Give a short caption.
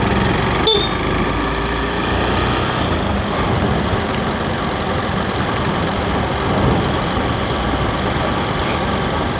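Motorcycle engine running steadily under way, with road and wind noise.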